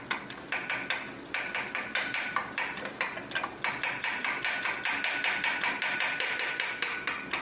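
Quick, light metal-on-metal clicks from hand tools working a connecting-rod cap loose on a Nissan KA24DE engine block, about four or five a second with a couple of short pauses, each click ringing briefly.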